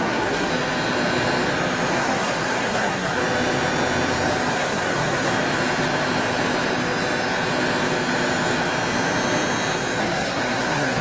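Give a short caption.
CNC oscillating knife cutting machine running while it cuts a door mat: a loud, steady mechanical noise, with a low hum that comes and goes in stretches.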